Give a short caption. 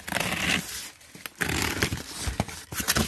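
Cardboard shipping carton being opened: tape cut and torn and cardboard flaps pulled and rubbed, in a series of short tearing and crinkling bursts.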